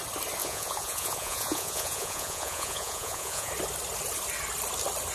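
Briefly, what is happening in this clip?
Steady rush of flowing stream water.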